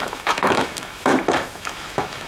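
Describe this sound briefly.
Footsteps on a hard floor in a small room: about a dozen short, uneven steps.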